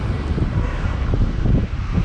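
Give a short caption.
Street ambience of road traffic passing, with wind buffeting the microphone in a steady low rumble.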